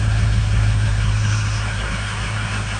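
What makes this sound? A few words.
diesel engine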